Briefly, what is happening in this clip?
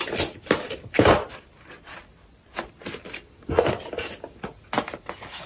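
Small cardboard packs of Instax Mini instant film being taken out of a cardboard box and handled.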